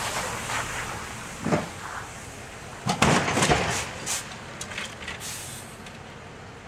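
A snowplow truck's engine running as a sliding SUV crashes, with a loud crunching impact about three seconds in and a few smaller knocks after it.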